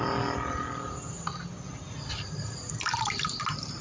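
Water dripping and splashing as a plastic strainer scoops the white film off a basin of water, with a quick flurry of drips about three seconds in.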